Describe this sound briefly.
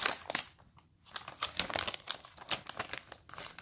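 Plastic food pouch crinkling and tearing as it is opened and the jerky pulled out.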